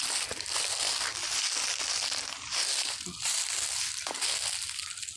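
Footsteps through grass and dry leaves: a run of crunching, rustling steps that fades near the end.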